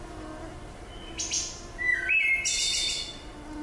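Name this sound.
chirps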